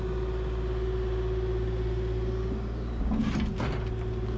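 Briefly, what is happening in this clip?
Kubota mini excavator's diesel engine running steadily with a constant hum while it lowers a rusted steel oil tank.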